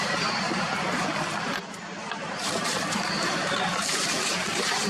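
Steady outdoor background hiss with one sharp click a little under two seconds in, a smaller click soon after, and a run of faint clicks and rustles near the end.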